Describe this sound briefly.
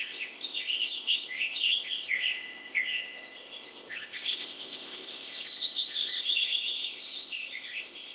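Songbirds singing.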